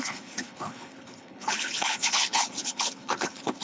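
Clear plastic wrapping crinkling and rustling as it is handled, mostly from about one and a half seconds in, with a string of short sharp clicks.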